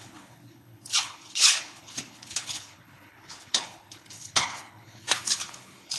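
Clear protective plastic film being peeled and ripped off the wooden rail of a new snooker table in short, sharp tearing rips, about eight of them, the film clinging on hard.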